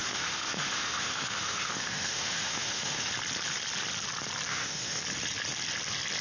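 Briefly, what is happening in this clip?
Whole small eggplants frying in hot oil in a metal kadhai: a steady sizzle, with a few light clicks of a metal spatula against the pan as they are turned and lifted out.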